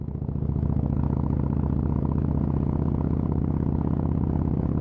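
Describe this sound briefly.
Harley-Davidson Breakout's V-twin engine running with a deep, steady rumble as the bike is ridden, heard from on the bike.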